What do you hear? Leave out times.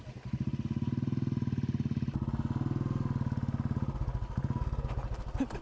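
A motorcycle engine being revved hard as the bike is forced up a muddy off-road slope.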